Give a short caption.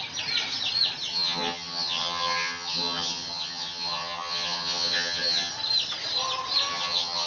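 Chickens clucking, over a continuous stream of fast, high peeping calls.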